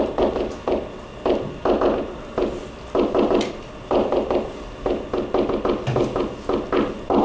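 A pen or stylus writing by hand on a hard writing surface: a quick, uneven run of short taps and strokes in small clusters as a few words are written out.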